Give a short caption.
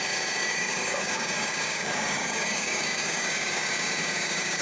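A few light handling clicks.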